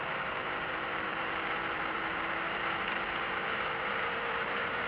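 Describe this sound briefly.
BMW E46 M3's straight-six engine running at speed under steady noise from the tyres and wind, heard inside the cabin; the engine note climbs slowly.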